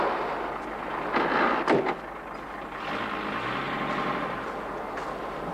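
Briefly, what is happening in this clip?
A 4x4 vehicle driving over sand at night, its engine running with a steady noisy rush that swells as it comes close.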